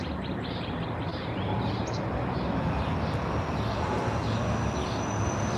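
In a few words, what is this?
birds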